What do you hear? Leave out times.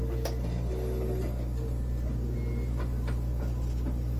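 Siemens Dimension EXL 200 clinical chemistry analyzer running: a steady low hum.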